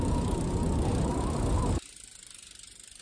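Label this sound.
ambient noise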